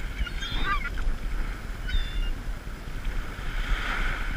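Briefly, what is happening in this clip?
Gulls calling in a few short squawks, with a steady low rumble underneath.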